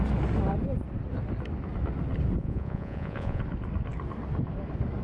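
Junkers Ju 52's three radial engines running at taxi power, a steady low rumble.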